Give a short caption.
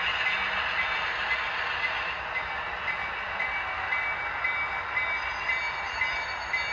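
HO scale model train running on the layout track.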